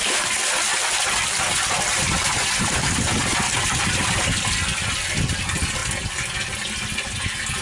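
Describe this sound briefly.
Water pouring steadily from a plastic jerrycan's spout into a plastic barrel of water, with a quick regular pulsing through the stream.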